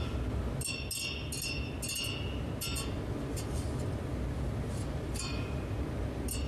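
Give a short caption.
Thin metal fan blades clinking and ticking in quick clusters as they are bent by hand to balance an out-of-balance blade on a box fan motor, over a steady low hum. The clinks come in three bunches.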